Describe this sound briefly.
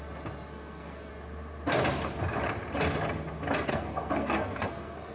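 Tracked excavator's engine running steadily.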